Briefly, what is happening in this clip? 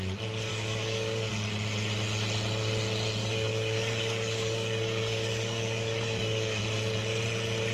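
Lamborghini supercar engine.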